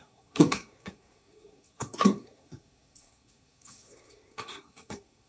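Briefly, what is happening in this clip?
Hands working on a plastic pipe ventilation fan in the ceiling: irregular sharp clicks and knocks from its grille and housing, with plastic rustling in between.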